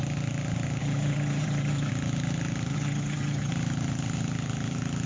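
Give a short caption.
Garden tractor engine running hard and steady as it pulls a weight-transfer sled along the track.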